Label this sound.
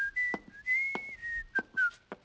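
whistling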